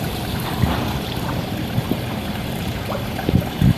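Water from a small indoor pond stream trickling steadily over rocks, with a couple of faint knocks near the end.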